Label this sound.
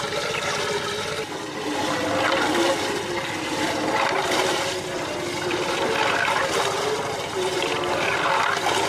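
whirlpool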